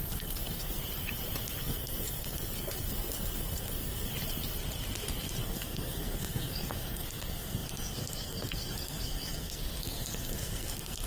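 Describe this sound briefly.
Scattered sharp clicks and crackles over a steady outdoor background.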